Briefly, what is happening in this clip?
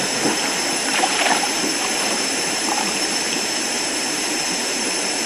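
River water rushing steadily.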